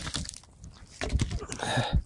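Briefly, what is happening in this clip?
Wood campfire burning: irregular crackles and snaps.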